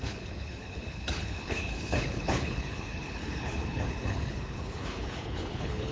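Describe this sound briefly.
New York City Subway 2 train of R142 cars pulling out of the station.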